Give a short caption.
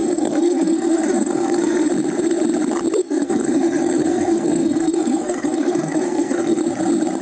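Muffled underwater noise picked up by a submerged camera: a steady low hum with scattered knocks and clicks.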